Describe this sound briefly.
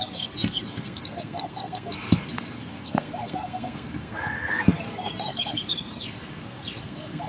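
Birds calling.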